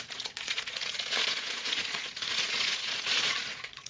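Clear plastic packaging bag crinkling and rustling as it is torn open and pulled off a rifle sight, a dense run of small crackles that is loudest in the middle.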